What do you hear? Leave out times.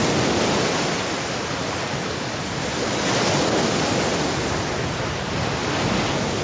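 Sea surf.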